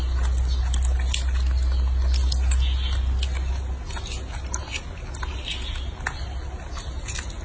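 A baby macaque biting and chewing peeled longan fruit close to the microphone: a scatter of small clicks and smacks. A loud, low, steady rumble runs underneath and stops about three and a half seconds in.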